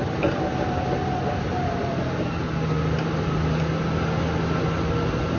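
Caterpillar D11 bulldozer's diesel engine running steadily under load, with the clatter of its steel tracks as it moves. A low steady hum comes in about halfway through.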